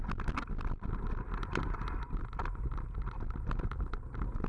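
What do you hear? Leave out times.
Riding a mountain bike over a bumpy forest dirt trail, heard from a camera mounted on the bike or rider: steady wind rumble on the microphone and tyres running on dirt, with frequent knocks and rattles as the bike hits bumps.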